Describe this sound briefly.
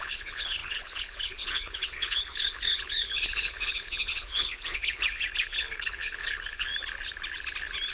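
Many birds calling and singing together in a dense chorus of chirps and short calls.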